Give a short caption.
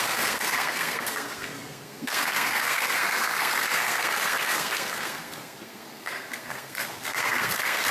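Audience clapping in three rounds.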